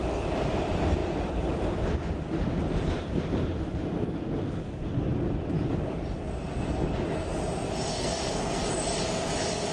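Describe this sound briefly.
Washington Metro 2000-series subway car running at speed through a tunnel, heard from inside the car: a steady rumble and hum of wheels on rail.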